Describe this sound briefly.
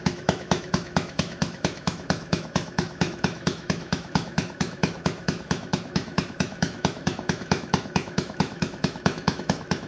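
Model vacuum (flame-licker) engine running, a fast even ticking from its moving parts with each turn of the flywheel.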